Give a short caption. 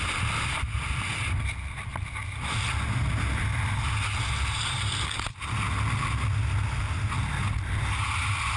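Wind buffeting a GoPro's microphone during a descent under an open parachute.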